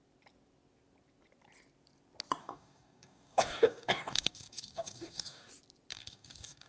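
A boy coughing a fit of several harsh coughs starting about three and a half seconds in, with a smaller burst of coughs near the end, brought on by the burning heat of Atomic Fireball cinnamon candies in his mouth.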